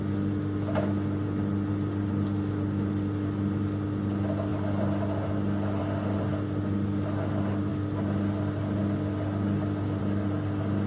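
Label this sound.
lathe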